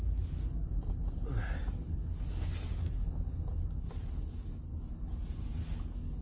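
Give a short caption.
Steady low rumble of a GMC Savana van's engine and drivetrain, heard from inside the cabin as it drives off, with a few brief swells of hiss from the tyres on the wet road.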